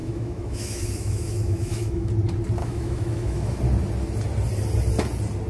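Stadler ESh2 double-decker electric train heard from inside while running: a steady low rumble with a faint hum, and a hiss that swells and fades every couple of seconds, with a few light clicks.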